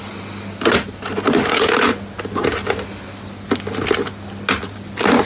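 Small hard makeup items being handled, clicking and clinking against one another in a few sharp bursts: about half a second in, around one and a half seconds in, and twice near the end.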